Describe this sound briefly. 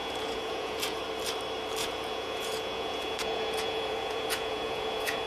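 Steady hum of the Creality CR-10 S5's hotend cooling fan, with a handful of light metallic clicks and scrapes as the brass nozzle is unscrewed from the hotend with a socket tool and a new 0.8 mm nozzle is threaded in by hand.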